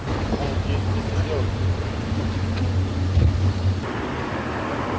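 A car engine running with a steady low rumble and faint voices; the rumble stops about four seconds in, leaving an even outdoor hiss.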